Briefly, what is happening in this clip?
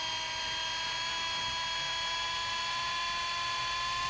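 MJX F45 RC helicopter's electric motor and rotor whining, recorded from a camera strapped to its frame.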